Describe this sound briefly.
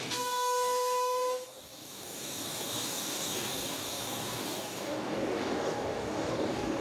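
Steam locomotive being readied.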